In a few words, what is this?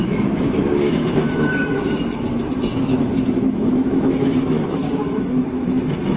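train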